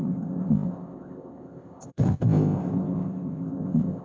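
Large explosion from a strike on a military base: a loud low boom that rolls off in a long rumble, then, after a moment's break about two seconds in, a second sudden boom that again fades in a rumble.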